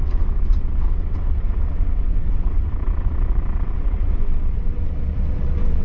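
Low, steady rumble of a vehicle driving slowly, heard from inside the cab.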